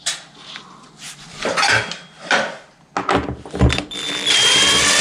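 A few scattered knocks and clicks, then about four and a half seconds in a cordless drill-driver starts running, its pitch sagging and recovering as it drives a screw.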